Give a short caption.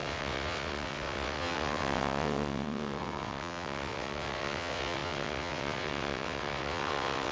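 Loaded coal hopper cars of a freight train rolling steadily past, their steel wheels clacking over the rail joints.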